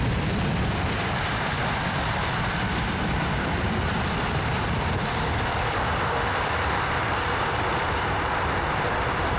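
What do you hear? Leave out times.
Boeing 787-9 jet engines on final approach, slowly growing louder.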